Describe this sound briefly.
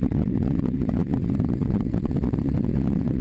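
Race car's engine running hard at speed, heard loud and steady from a hood-mounted onboard camera with heavy wind buffeting on the microphone.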